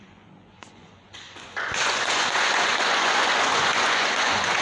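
A hush, then audience applause breaks out about one and a half seconds in and swells to a full, steady clapping.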